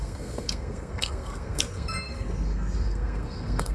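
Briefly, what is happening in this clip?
Close-miked chewing of a mouthful of rice and chicken adobo.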